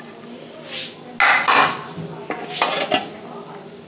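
Kitchen utensils and cookware clattering: a sharp metal clink and scrape about one and a half seconds in, with a few lighter clicks after it.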